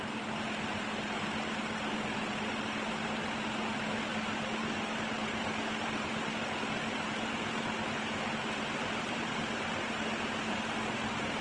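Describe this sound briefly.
Steady machine noise: an even hiss with a constant low hum underneath.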